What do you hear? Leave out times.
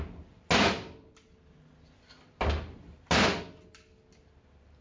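Hitachi air suspension compressor knocked against a metal workbench to shake the desiccant out of its dryer: seven sharp knocks in twos and threes, each with a short ring.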